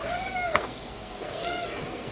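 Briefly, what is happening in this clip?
Burmese kittens mewing.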